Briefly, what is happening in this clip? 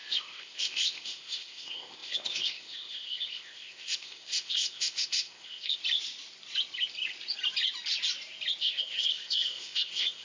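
Budgerigars chattering and chirping.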